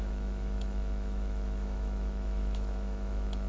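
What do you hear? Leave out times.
A few scattered single clicks of a computer mouse and keyboard, about six in all, over a steady low hum.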